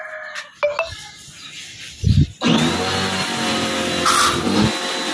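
After a couple of clicks and a thump, a motor-driven sprayer starts about two and a half seconds in. It runs steadily with a high whine, blasting a jet of spray mist into the fridge's freezer compartment to wash it out.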